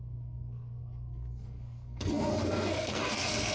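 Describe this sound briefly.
Toilet with an Instanto flushometer valve flushing.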